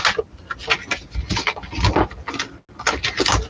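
Irregular rustling and light clicks from plastic packaging and paper scrapbooking embellishments being handled, in short bursts a few times a second.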